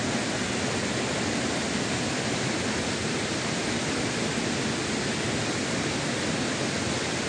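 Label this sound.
waterfall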